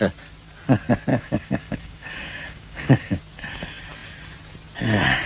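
A man laughing in a run of short bursts, with a longer laugh near the end.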